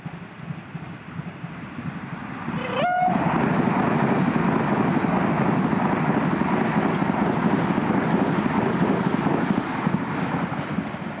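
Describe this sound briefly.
Hyundai Rotem HRCS2 electric train running past at speed, a loud rushing rumble of wheels on rails.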